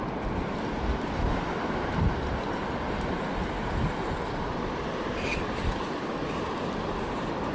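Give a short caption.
Strong wind buffeting the microphone over the wash of the sea, a steady, uneven rumble with a few sharp clicks.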